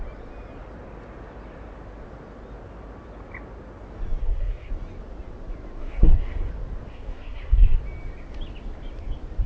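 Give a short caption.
Wetland ambience over a steady distant city hum, with a few faint calls of waterfowl and small birds.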